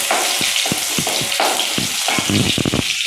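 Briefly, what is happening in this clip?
Garlic and chillies sizzling in hot coconut oil in an aluminium kadai, with a wooden spatula scraping and tapping the pan as it stirs.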